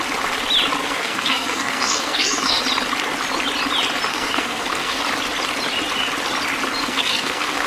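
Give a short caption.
A thin stream of water trickling and pouring from a miniature pump's outlet pipe into a tin tub. Short bird chirps come and go over it.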